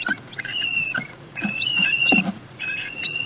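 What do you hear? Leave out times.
Cockatiel chicks chirping in a nest box.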